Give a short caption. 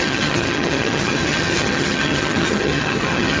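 Freight train's boxcars and covered hoppers rolling through a level crossing at close range: a loud, steady rolling noise of steel wheels on rail, with a steady pitched tone held over it.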